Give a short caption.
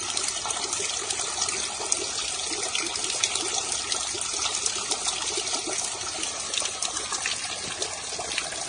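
Thin water jets from spouts along a narrow brick garden water channel, falling into the water and trickling and splashing steadily.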